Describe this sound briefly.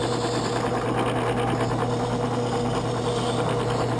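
Drill press running steadily with a sandpaper drum bit, grinding down the rough edge of a turkey feather held in a grinding jig; a constant motor hum.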